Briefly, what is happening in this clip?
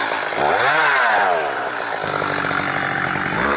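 Two-stroke chainsaw cutting into the trunk of a standing tree to fell it.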